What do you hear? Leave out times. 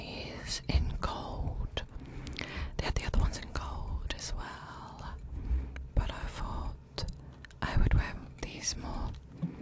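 Soft whispering very close to a microphone, with wet mouth clicks and several low puffs of breath on the mic.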